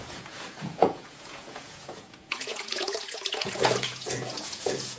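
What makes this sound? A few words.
water dispenser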